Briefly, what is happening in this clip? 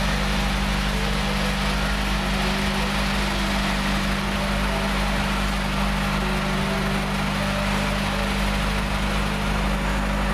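The kempang ferry boat's engine running steadily underway, a loud, constant drone with an unchanging low hum.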